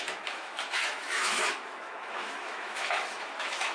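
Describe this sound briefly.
A kraft-paper mailer envelope being torn and pulled open by hand: irregular paper tearing and crinkling, with several louder rips along the way.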